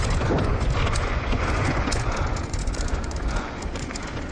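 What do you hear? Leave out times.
Mountain bike descending a dirt trail at speed: wind rumbling on the mic, with tyres and bike rattling over the ground.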